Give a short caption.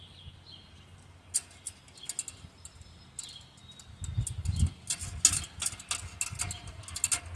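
Sheet-metal parts of a small box-shaped camping stove clicking and clinking as they are fitted together by hand, in scattered irregular taps with a few dull bumps, while birds chirp in the background.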